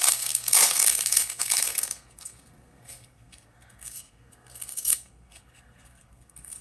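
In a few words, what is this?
card pack wrapper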